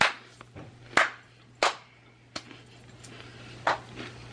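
Five short, sharp taps and clicks at irregular intervals: dropped rice cakes being picked up off the floor and set down.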